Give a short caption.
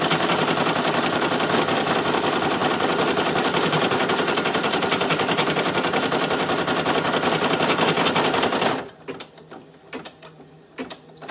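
Brother PE800 single-needle embroidery machine stitching out a design, a fast even clatter of needle strokes.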